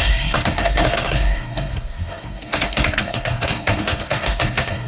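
Typing on a computer keyboard: two runs of quick keystrokes with a short pause about two seconds in.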